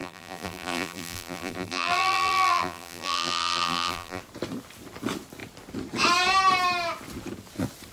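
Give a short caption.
Zwartbles lambs bleating at bottle-feeding time.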